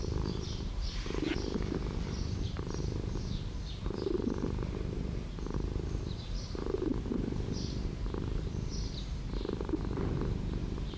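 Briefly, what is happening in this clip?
Black-and-white cat purring steadily while being stroked.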